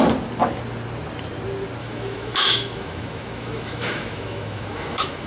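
A non-locking bent-gate carabiner being handled, giving about five sharp clicks: two quick ones at the start, one half a second in, the loudest about two and a half seconds in, and a last one near the end.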